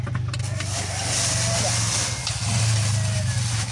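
A motor running with a steady low hum throughout, like a vehicle engine close by. A stretch of hiss rises over it about a second in and fades after a couple of seconds.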